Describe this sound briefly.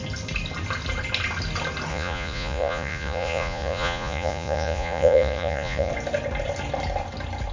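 Brown herbal infusion poured through a stainless steel colander, trickling and dripping into a ceramic jug.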